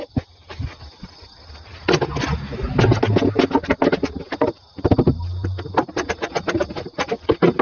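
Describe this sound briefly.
Clusters of sharp clicks and knocks from a hand tool working the top mounting bolts of a truck's front fender as it is tightened in alignment, with crickets chirping steadily behind.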